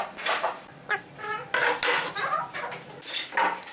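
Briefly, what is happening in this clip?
Woodworking sounds on pine frames: three long bursts of rubbing or sawing on wood.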